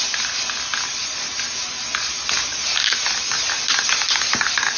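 Aerosol spray can hissing in one continuous spray, with scattered small clicks, as a coat is sprayed onto a direct-to-film car mat.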